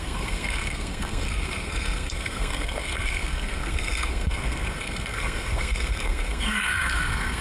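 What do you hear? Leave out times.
Water splashing and lapping against the hull of a kayak as it is paddled through choppy water, over a steady low rumble.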